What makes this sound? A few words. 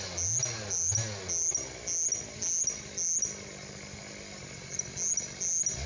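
russet bush warbler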